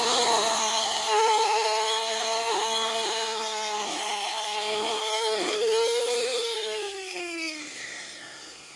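Handheld electric power planer switched on, its motor whine rising quickly in pitch, then running steadily while it cuts down a rough-sawn walnut board. About six seconds in it is switched off and winds down with a falling pitch.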